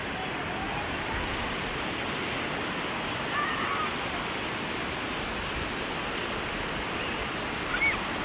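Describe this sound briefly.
Surf on a beach: a steady rush of small waves breaking and washing ashore.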